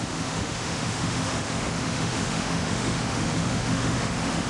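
Steady wind and sea rush on an open-deck microphone, an even hiss with a low steady hum underneath.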